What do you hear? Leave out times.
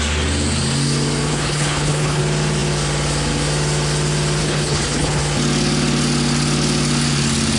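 First-generation Chrysler Hemi V8 running on an engine dynamometer.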